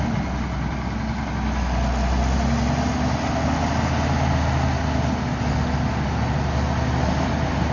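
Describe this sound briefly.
Diesel engine of heavy construction machinery running under load.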